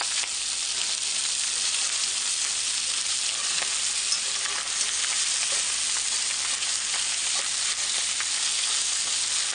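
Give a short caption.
Bone-in chicken pieces searing in hot olive oil in a heavy pot, sizzling steadily with occasional faint clicks. The skin is browning over high heat, the stage that builds the browned bits for the braise.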